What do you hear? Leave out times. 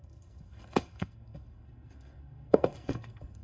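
Several short wooden knocks and thuds from split firewood pieces being handled and stepped among, with footsteps on the wood-strewn ground.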